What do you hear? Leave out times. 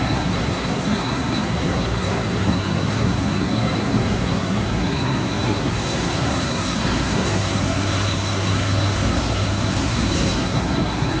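Steady hum of machine-shop machinery running, with a constant thin high whine over a low drone.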